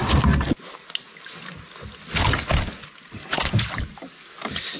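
Water splashing and sloshing around a landing net held in the water beside a canoe, in short splashes about every second. A loud rumble at the start cuts off abruptly under a second in.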